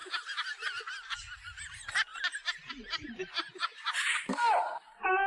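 Repeated sly snickering and giggling laughter, ending in a short quick-pulsed cackle.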